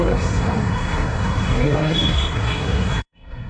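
Steady street traffic rumble with short snatches of people talking over it. The sound cuts out abruptly about three seconds in and comes back quieter.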